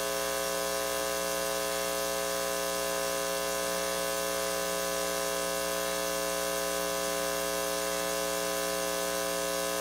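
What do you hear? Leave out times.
Steady electrical hum in the sound system: a constant buzz of many steady tones over a faint hiss, unchanging throughout.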